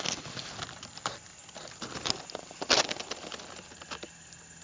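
Hands rustling and crackling through dry grass stems and fallen leaves while picking up a small insect. The rustling comes in small irregular clicks, with one louder crackle about two and a half seconds in, then dies down.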